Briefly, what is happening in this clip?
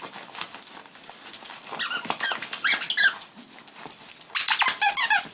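A dog chewing a squeaky plush toy.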